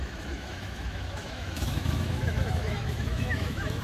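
Volkswagen Golf Mk7 driving slowly past at low revs, its engine and exhaust a low rumble that gets louder about halfway through as the car comes close. Crowd chatter goes on around it.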